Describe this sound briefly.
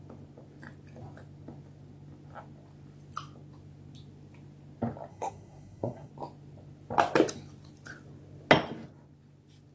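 Close mouth sounds of someone eating sushi: chewing, swallowing and lip smacks, heard as scattered short clicks and smacks over a steady low hum.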